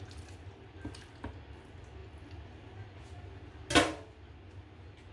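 Kitchen knife cutting raw chicken pieces on a plastic cutting board: a few light knocks of the blade on the board, then one much louder, sharp chop about four seconds in. A low steady hum runs underneath.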